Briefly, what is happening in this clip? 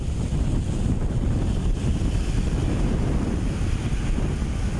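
Bus driving along a road, heard from inside: a steady rumble of engine and tyres with wind buffeting the microphone.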